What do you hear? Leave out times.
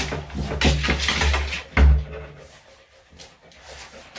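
Electric dog-grooming clippers with a #5 blade running with a steady hum as they cut through the dog's coat, with scattered small clicks.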